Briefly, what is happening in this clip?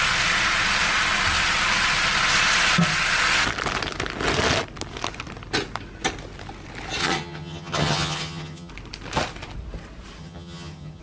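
Marinated thin-sliced pork bulgogi frying in a pan.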